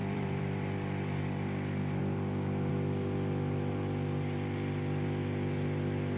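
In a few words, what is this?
screw conveyor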